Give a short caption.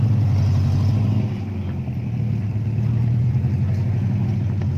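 Suzuki Jimny SJ-series off-road engines revving under load as the vehicles climb a rough grassy slope.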